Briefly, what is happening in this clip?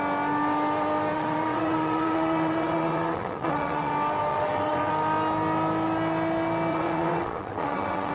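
Porsche race car engine at full throttle, heard from on board.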